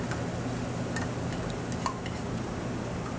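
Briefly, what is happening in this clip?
Steady drone of a commercial kitchen exhaust hood fan with a low hum. A few light clicks and taps of a utensil against the pan come through it.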